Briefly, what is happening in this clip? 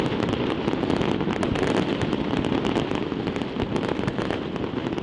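A large fireworks display going off.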